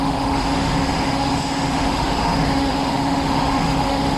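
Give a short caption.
Steady machine hum from an idling CO2 laser engraving machine and its fans, with a constant low tone and a thin high whine that wavers slightly.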